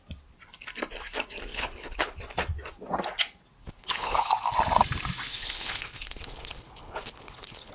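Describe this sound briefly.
Eating sounds of cheesy corn noodles being slurped up and chewed mouthful after mouthful.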